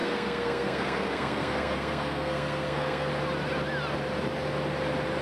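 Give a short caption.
Motorboat engine running at a steady speed while towing two inflatable tubes, with wind and rushing water.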